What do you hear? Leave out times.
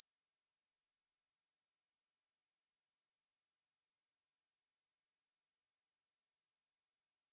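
A pure 7527 Hz sine-wave test tone: one steady, unwavering high-pitched whistle at a constant level.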